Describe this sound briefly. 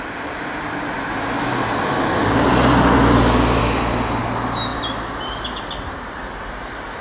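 Small songbirds, Japanese tits among them, calling and singing in short, high repeated phrases from the treetops. Two vehicles pass, each a broad swell that rises and falls.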